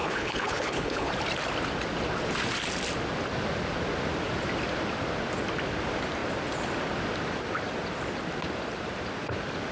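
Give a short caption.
Water splashing as fish pieces are rinsed by hand in a shallow creek, over the creek's soft steady trickle.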